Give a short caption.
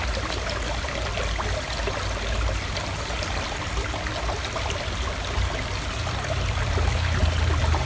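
A small rocky creek trickling faintly and steadily.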